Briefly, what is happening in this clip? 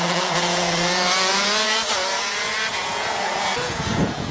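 Racing karts' two-stroke Rotax engines revving, the pitch dropping and climbing again several times as they brake and accelerate through corners.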